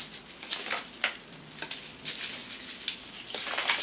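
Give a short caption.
Plastic and cardboard packaging being handled: irregular crinkling and small clicks as a small device is pressed back into a tight-fitting packaging insert.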